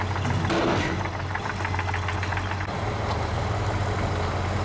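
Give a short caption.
Diesel dump truck engine running with a steady low hum.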